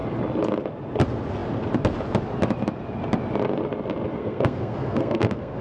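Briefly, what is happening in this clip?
Fireworks display: a continuous barrage of aerial shells bursting, with a steady rumble of booms and dense, rapid sharp reports and crackles.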